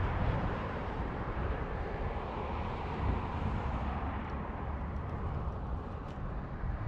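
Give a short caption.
Traffic on a main road passing close alongside.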